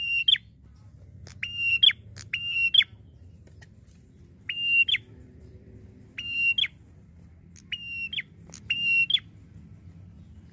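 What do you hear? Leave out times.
A tailorbird (red-headed 'prenjak') calling over and over.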